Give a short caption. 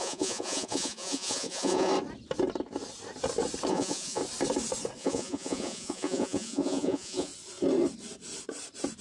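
A metal cooking pot scrubbed by hand, a quick run of rough rubbing strokes with a few louder knocks of the pot.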